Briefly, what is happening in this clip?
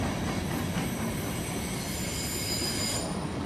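Freight train cars rolling past on a curve: a steady rumble of steel wheels on rail.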